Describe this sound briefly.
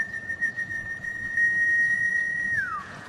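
Snakehead-fish lure whistle.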